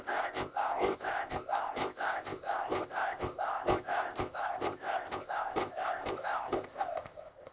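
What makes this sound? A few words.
chest-beating crowd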